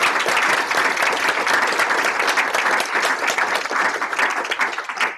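Audience applauding at the end of a talk, dense clapping that thins out and stops shortly before the end.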